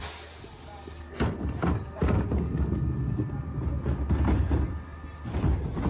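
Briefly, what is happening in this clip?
A CNG-powered Mack LEU garbage truck idling, with plastic wheeled carts knocking and rattling as they are rolled over concrete and tipped into the carry can.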